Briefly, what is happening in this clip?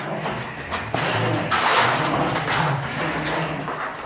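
Dogs growling and scuffling as they tug at a toy in play.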